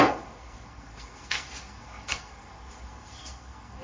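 A short handling clatter at the very start, then two faint clicks, over a low steady room hum.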